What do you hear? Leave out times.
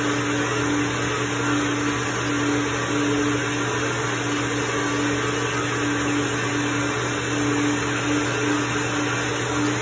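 SuperFlow SF-1020 flow bench running steadily, its motors pulling air through a Harley-Davidson CVO 110-inch cylinder head's port during a flow test: a constant loud rush of air with a steady hum.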